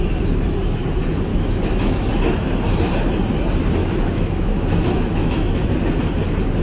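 New York City subway train running along the track: a steady, loud rumble and rattle of wheels on rail with no let-up.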